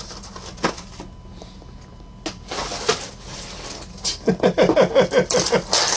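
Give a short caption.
Cellophane shrink wrap crinkling and tearing while cardboard trading-card boxes are handled, in irregular bursts of rustling with sharp clicks and knocks.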